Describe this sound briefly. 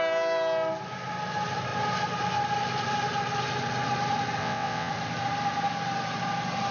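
Freight train with diesel locomotives approaching and passing: the engines' low rumble and a steady high whine grow louder as they near.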